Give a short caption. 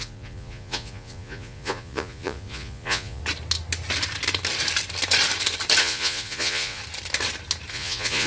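Telescope snail shells clattering against a metal pan as a wooden spoon stirs them, the clicks coming in bursts, over the hiss of the cooking liquid sizzling in the pan.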